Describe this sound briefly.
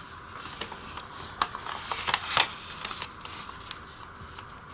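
Origami paper being folded and creased by hand on a wooden tabletop: irregular rustles and scrapes of paper.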